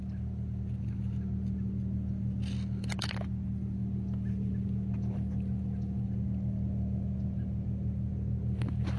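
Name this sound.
engine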